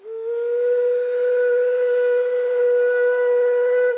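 Whistle of a narrow-gauge steam tank locomotive sounding one long blast. The note slides up briefly as it opens, holds steady for about four seconds, then cuts off sharply, leaving a short echo.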